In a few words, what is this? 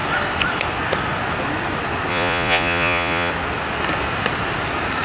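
bird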